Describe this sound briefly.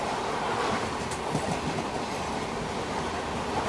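Express passenger train running, heard from on board: a steady rumble with the wheels clattering over the rail joints.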